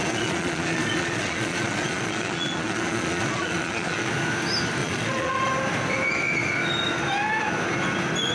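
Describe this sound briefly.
Belt conveyor running: a steady mechanical hum with a low steady tone, and short high squeaks coming and going over it.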